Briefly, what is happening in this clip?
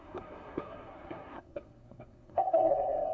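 A car pulling away.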